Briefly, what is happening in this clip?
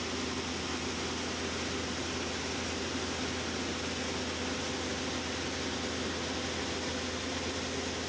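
Mobile pneumatic vacuum unloader running continuously while sucking kernel cargo out of a ship's hold. It makes a constant machine drone under a broad hiss, with no change in speed.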